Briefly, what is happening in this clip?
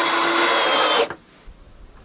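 Cordless drill-driver driving screws into the wooden boards of an apple crate in a series of bursts. Several short runs come first.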